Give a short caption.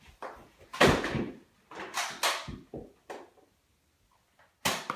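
A handful of sudden bumps and thuds from children scuffling on a wooden floor.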